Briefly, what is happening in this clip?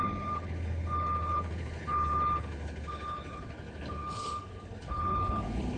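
Heil automated side-loader garbage truck running.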